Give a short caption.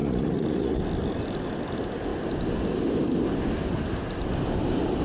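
Surf washing over rocks.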